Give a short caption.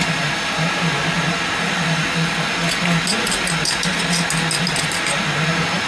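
Steady low kitchen hum.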